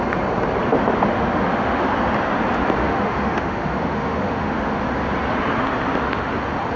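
Steady outdoor background noise, an even rush and hiss with no clear engine note, with a few faint clicks about a second in.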